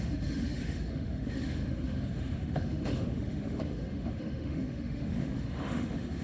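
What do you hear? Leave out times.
Freight train of covered hopper cars rolling past close by: a steady low rumble of steel wheels on rail, with scattered sharp clicks and clacks from the running gear.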